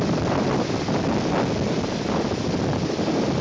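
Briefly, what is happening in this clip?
Loud, steady wind buffeting the microphone over breaking surf.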